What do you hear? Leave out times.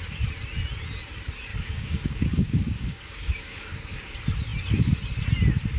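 A flock of common starlings calling: scattered whistles and chatter, many gliding up or down in pitch, over irregular low rumbling.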